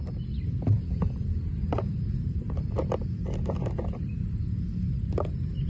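Large land snail shells, giant African land snail type, clicking and knocking against one another and the plastic tub as a gloved hand moves them, a few irregular taps with a cluster around the middle, over a steady low rumble.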